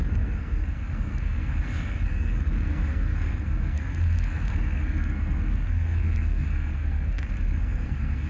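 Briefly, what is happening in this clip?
Road driving noise picked up by a camera mounted low outside a moving vehicle: a loud, steady low rumble of wind and tyres on asphalt.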